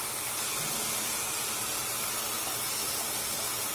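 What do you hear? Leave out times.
Bathroom sink tap running in a steady stream, the water splashing over a plastic phone case held under it as it is rinsed.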